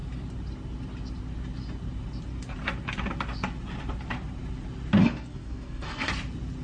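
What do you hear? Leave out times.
Clinks and knocks of kitchen utensils and containers being handled at the stove, scattered irregularly over a steady low hum.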